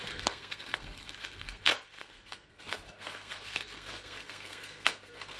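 Wrapping and tissue paper being handled and unwrapped, rustling and crinkling, with scattered sharp clicks and taps; the loudest is about one and a half seconds in.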